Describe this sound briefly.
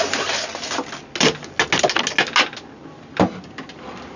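Irregular clicks, knocks and rattles of a plastic rotary tool accessory case and its bits being handled on a wooden board, with a few short rustles.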